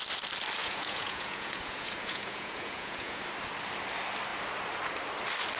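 Footsteps crunching through dry fallen leaves, loudest at the start and again about five seconds in, with a quieter steady hiss between the steps.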